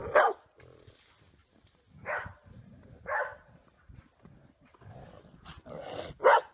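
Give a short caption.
Dog barking, a handful of short separate barks spread out with pauses between them.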